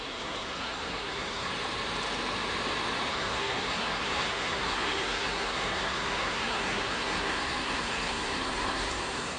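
Swedish T44 diesel-electric locomotive passing at close range with its train of freight wagons, the engine running and the wheels rolling over the rails. The noise swells to its loudest midway and falls away near the end.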